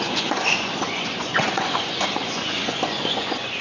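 Tennis ball being struck by rackets and bouncing on a hard court during a rally: a few sharp knocks, one about half a second in and a quick pair about one and a half seconds in.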